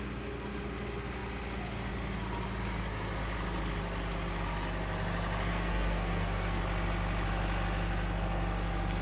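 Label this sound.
tractor engine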